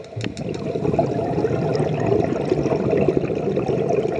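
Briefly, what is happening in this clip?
Scuba diver's breathing through a regulator, heard underwater: four long bouts of bubbling exhaust as breath is let out, with quieter spells between them that carry a thin hiss of inhalation.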